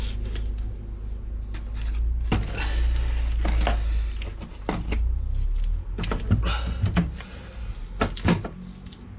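A car driveshaft and CV joint being handled and worked on a wooden workbench: scattered knocks and clicks of metal against wood and metal, over a steady low rumble.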